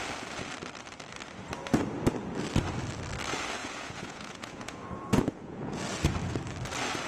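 Fireworks display: several sharp bangs of shells bursting, the loudest about five seconds in, between stretches of hissing crackle from the bursts.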